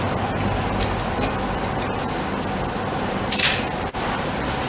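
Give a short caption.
A metal spoon scraping sticky, hardening honeycomb mixture onto a paper-lined baking tray: a few short sharp clicks and taps spread through, over quiet room tone.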